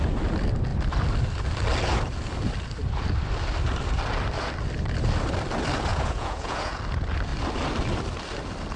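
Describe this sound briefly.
Wind buffeting the microphone of a skier's camera during a fast downhill run.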